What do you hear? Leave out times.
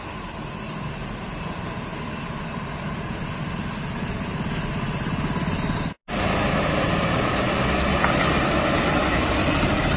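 Lorry engines running as heavy trucks pass through a hairpin bend.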